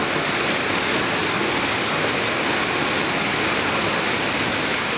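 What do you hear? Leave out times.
Waterfall.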